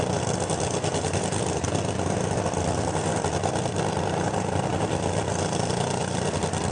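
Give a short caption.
Supercharged nitro-burning V8 of an AA/FC fuel funny car running loudly and steadily at idle.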